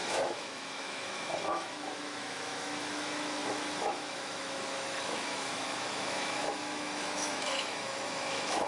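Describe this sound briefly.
Railway tie-replacement machine swapping wooden ties for concrete ones, its machinery running in a continuous mechanical din with a hum that comes and goes and a few sharp metallic knocks.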